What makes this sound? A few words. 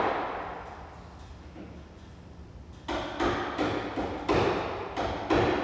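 impacts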